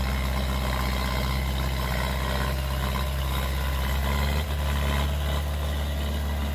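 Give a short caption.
Komatsu D20A crawler bulldozer's diesel engine running steadily while the machine pushes soil with its blade.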